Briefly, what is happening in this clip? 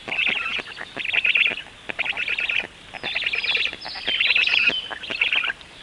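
Black stork chicks in the nest begging.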